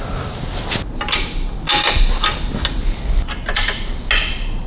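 Scattered metallic clicks and clinks of a spanner and engine mounting bolts being handled, about half a dozen of them, several close together about one and a half seconds in.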